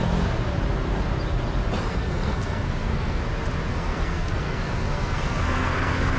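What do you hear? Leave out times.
City traffic heard from a moving car: a steady low rumble of engine and tyre noise on the road, with other vehicles passing.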